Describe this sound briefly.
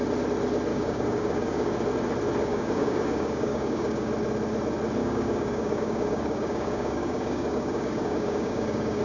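LG F12B8MD1 front-loading washing machine spinning its drum, a steady, even whir of drum and direct-drive motor with no knocks or changes in pitch.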